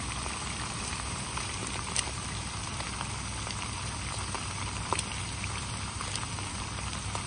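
Olive oil with shrimp, garlic and cherry tomatoes sizzling and bubbling in a frying pan: a steady sizzle with a few small pops, over a low steady hum.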